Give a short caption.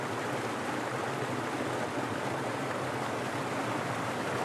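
Water rushing and pouring at a canal lock, through and past the lock gates, as a steady rush that grows gradually louder.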